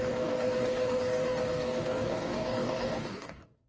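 Singer 403A sewing machine running steadily, stitching through two layers of denim with a steady motor hum. It winds down and stops about three and a half seconds in.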